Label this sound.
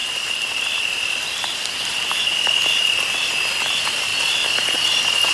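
rain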